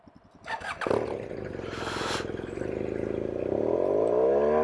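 BMW R 1250 GS boxer-twin engine ticking over, then revved hard about half a second in. The revs climb and then fall away, cutting out shortly before the end, as the heavily loaded bike struggles stuck in deep black volcanic cinder sand.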